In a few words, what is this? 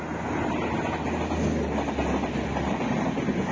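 train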